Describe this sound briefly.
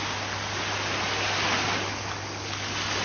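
Gentle surf washing onto a sandy beach, a steady, even hiss of small waves, with a faint low hum underneath.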